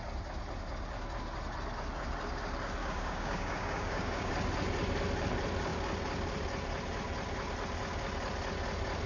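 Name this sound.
truck engine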